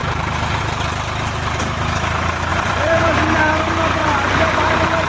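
Swaraj 855 FE tractor's three-cylinder diesel engine running steadily while the tractor pulls a loaded trailer.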